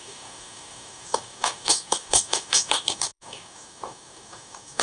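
Hands slapping and patting wet mud onto a frame of sticks: a quick run of sharp slaps, about five a second, in the middle, then two more near the end.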